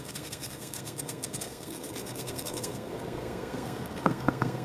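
Paintbrush scrubbing paint onto a rubber mat: a rapid run of faint scratchy strokes for about three seconds, then a few light knocks about four seconds in.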